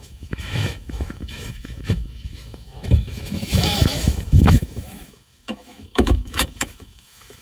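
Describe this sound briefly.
Car keys jangling and rattling with small clicks and knocks.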